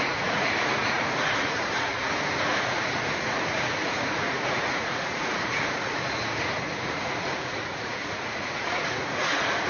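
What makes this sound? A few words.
goods train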